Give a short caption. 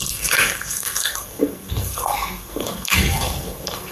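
A person biting and chewing sauce-covered chicken feet, making irregular wet crunches and small clicks as the bones and skin are chewed.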